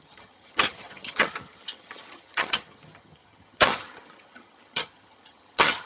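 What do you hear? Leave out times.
Pneumatic nail gun firing nails into timber.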